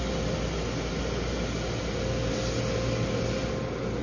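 Steady mechanical running noise of automatic car wash machinery, with a constant hum, and a hiss that swells about two seconds in.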